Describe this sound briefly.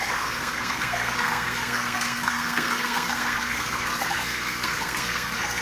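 Water sheeting down the silver mirror face of a wall fountain and falling into its river-rock basin: a steady trickling splash, with a low hum underneath.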